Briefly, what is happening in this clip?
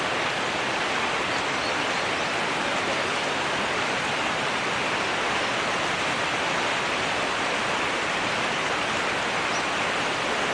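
River water rushing steadily over rapids: a dense, even hiss that holds at one level with no breaks.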